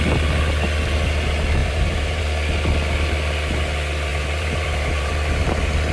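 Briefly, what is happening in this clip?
Longtail boat engine running steadily at speed, with rushing water and wind noise.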